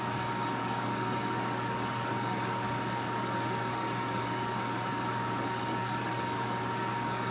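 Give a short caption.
Steady hiss with a thin, unchanging high hum running through it and no other events.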